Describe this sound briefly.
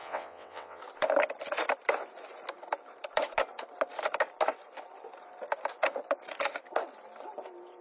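Aluminium armour wires of a single-core armoured cable being pulled apart and peeled back by hand, the stiff strands clinking and scraping against each other in irregular sharp clicks.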